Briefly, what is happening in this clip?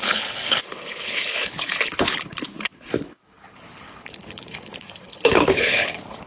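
Onions and spices sizzling in oil in an earthenware pot while a wooden spatula stirs and scrapes them.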